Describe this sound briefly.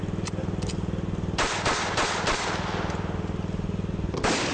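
Semi-automatic pistol shots, each a sharp crack with a ringing tail.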